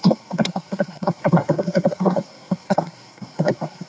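Computer keyboard typing: a quick, uneven run of keystrokes, many clicks a second.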